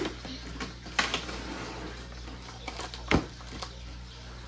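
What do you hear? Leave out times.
Cardboard and clear plastic toy packaging being pried open and handled on a tabletop.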